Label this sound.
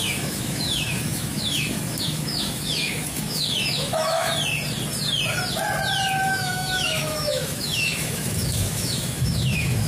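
bird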